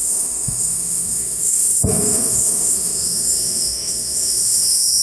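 A steady, high-pitched chorus of insects singing, with a single thump about two seconds in.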